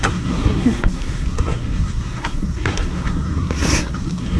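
Footsteps on rock while descending a boulder-strewn trail: scattered light clicks and scrapes of shoes on stone over a low rumble, with a sharper knock near the end.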